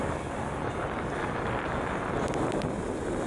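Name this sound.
microphone wind noise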